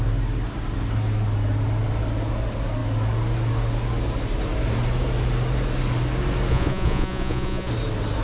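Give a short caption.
4WD engine running steadily under heavy load as the vehicle crawls up a steep, rutted dirt hill.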